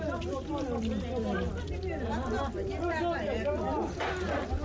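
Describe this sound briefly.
Indistinct overlapping chatter of several voices, with faint splashing of water as fish are rinsed in a tub and a few sharp clicks.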